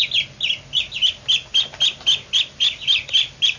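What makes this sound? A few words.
duckling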